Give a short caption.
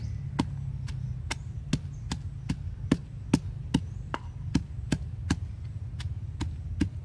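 Wooden pestle pounding fresh chili, garlic, galangal and lemongrass in a clay mortar.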